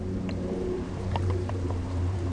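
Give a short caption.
An engine idling steadily, with a few faint light ticks over it.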